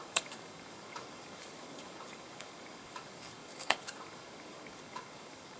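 Scissors snipping the edges of a vinyl strap: a few faint, sharp snips, the loudest about four seconds in.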